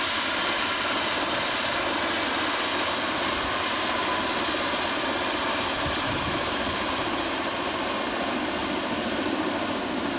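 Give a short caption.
An Airbus EC135P-2 (H135) helicopter on the ground after landing, its twin turboshaft engines and rotor running steadily.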